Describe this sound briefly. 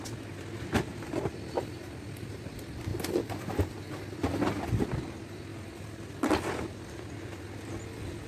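Hands handling a hard-shell suitcase: scattered clicks, knocks and rustles of the plastic shell, zipper tape and fabric lining.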